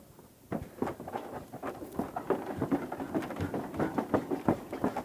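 Marker pen squeaking and scratching on a whiteboard as it is drawn on: a run of short, irregular strokes starting about half a second in.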